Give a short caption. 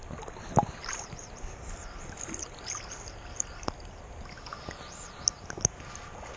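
Water sloshing and splashing with scattered knocks and bumps.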